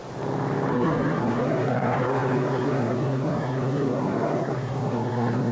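Lockheed Super Constellation's piston engines and propellers droning steadily in flight, with one propeller feathered so the airliner runs on its other three engines. The drone sets in sharply about a third of a second in.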